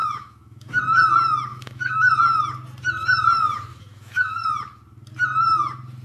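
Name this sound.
animal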